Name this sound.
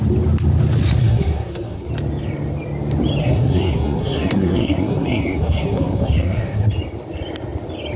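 engine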